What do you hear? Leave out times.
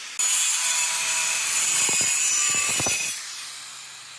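Maktec handheld circular saw running and cutting a series of crosscut kerfs into a thick hardwood beam. The sound breaks off sharply and comes back several times between cuts.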